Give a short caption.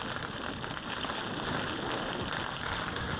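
Mountain bike tyres rolling over a gravel forest track: a steady crunching crackle with many small clicks and rattles of grit and bike parts.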